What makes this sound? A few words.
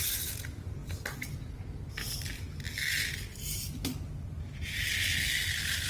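plastic film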